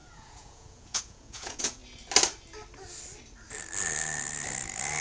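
A few light knocks and a sharp clack about two seconds in, then a baby's rough, raspy growl-squeal for about a second and a half near the end.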